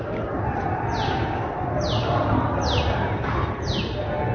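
A bird calling over and over: a short, high note falling in pitch, about once a second, over faint outdoor background noise.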